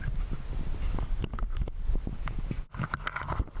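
Handling noise: irregular knocks and clicks over a low rumble, with a sudden brief break about three seconds in.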